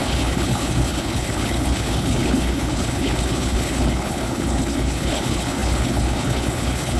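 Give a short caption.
Avro Lancaster's Rolls-Royce Merlin V12 piston engines running steadily at idle with the bomber standing still, a deep even throb with propeller noise.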